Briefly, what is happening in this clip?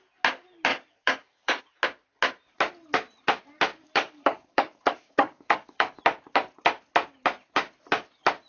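Cleaver mincing raw meat on a plastic cutting board.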